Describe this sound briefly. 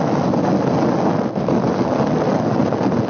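Steady wind buffeting the microphone, a low rushing noise with no bird calls standing out.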